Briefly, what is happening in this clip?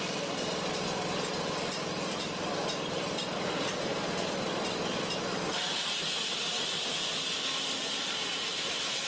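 Steam-powered circular sawmill running: the large circular headsaw spins and cuts through a log on the carriage, over a steady din of belts and machinery.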